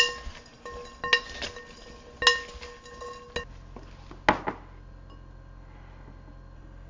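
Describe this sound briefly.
Kitchen knife chopping cucumber on a wooden cutting board: a few single cuts.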